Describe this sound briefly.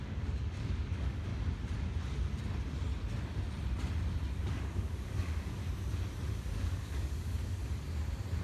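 Norfolk Southern freight train's cars rolling past, a steady rumble of wheels on the rails.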